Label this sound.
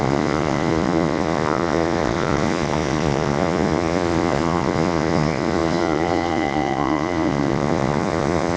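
electric train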